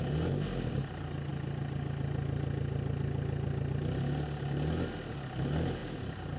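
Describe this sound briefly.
BMW 320d E90's four-cylinder diesel running through its exhaust with the rear silencer removed, heard at the tailpipes: a steady idle with a few faint ticks.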